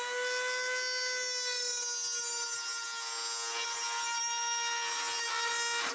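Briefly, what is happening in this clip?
A small benchtop machine tool runs an end mill through the metal chassis of an N scale Atlas Dash 8 locomotive.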